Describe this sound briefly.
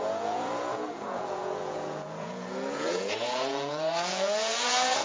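Supercar engines accelerating hard, revving up through the gears.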